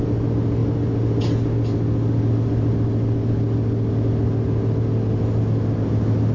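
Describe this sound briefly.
Volvo B10M-55 bus's underfloor six-cylinder diesel engine running under way, heard from inside the passenger saloon, with a steady engine note.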